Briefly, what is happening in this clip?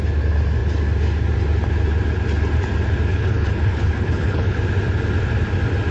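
Diesel locomotive of an express passenger train running as it pulls into the station: a loud, deep engine drone.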